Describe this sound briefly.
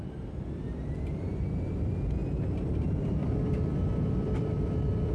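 Jet airliner's turbofan engines heard from inside the cabin over the wing.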